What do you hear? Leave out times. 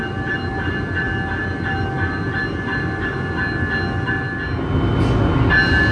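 Amtrak Siemens ACS-64 electric locomotive running at the platform with a steady, regularly pulsing tone.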